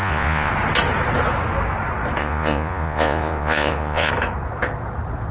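Scattered light clicks and taps of a hand tool against the steel frame of a snowplow, about eight of them at irregular spacing, mostly in the middle of the stretch, over a faint steady low background noise.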